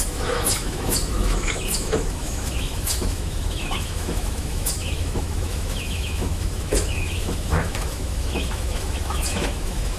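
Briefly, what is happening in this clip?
Small birds chirping in short repeated calls over a low steady rumble.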